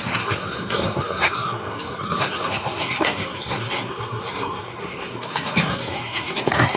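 Pug puppy scrambling about on a glazed tile floor: scattered sharp clicks and taps from its claws, roughly a second apart, with small dog sounds in between.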